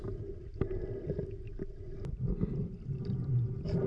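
Underwater sound picked up by a GoPro in its housing while swimming: a steady muffled rumble of moving water with scattered small clicks and crackles.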